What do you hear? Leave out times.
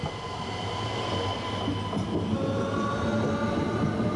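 A Siemens Desiro ML electric multiple unit approaches and passes close by. Its traction motors whine in several tones that slide in pitch over the rolling noise of its wheels on the rails.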